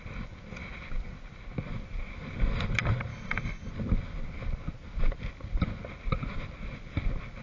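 Footsteps and trekking poles on a dirt mountain trail: irregular thuds of boots and sharp clicks of the pole tips striking the ground, the loudest click about three seconds in, over a low rumble of wind on the microphone.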